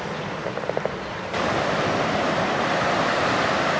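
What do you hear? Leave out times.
Ocean surf and wind on the microphone.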